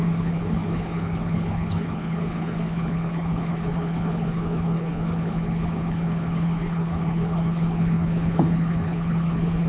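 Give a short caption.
Maxo induction cooktop running, a steady low hum from its coil and cooling fan while it heats a kadhai, with a faint tick or two.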